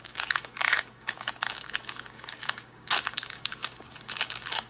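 Foil Magic: The Gathering booster-pack wrapper crinkling and being crushed in the hands, in irregular sharp rustles, loudest about half a second in and again near three seconds in.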